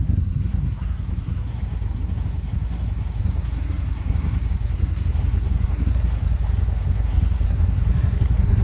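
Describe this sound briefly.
2009 Aprilia Tuono 1000's V-twin engine running through aftermarket Akrapovic exhausts.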